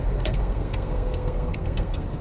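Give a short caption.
Renault Trafic diesel van on the move: steady low road and engine rumble with light regular ticks.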